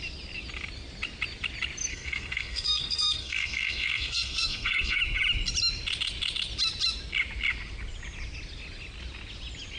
Gmina Tykocin, Poland - great reed warbler and marsh frogs soundscape ...
Kiermusy ... great reed warbler singing ... frog chorus ... sort of ... pond in hotel grounds ... open lavalier mics either side of a furry table tennis bat used as a baffle ... warm sunny early morning ...
Kiermusy, Poland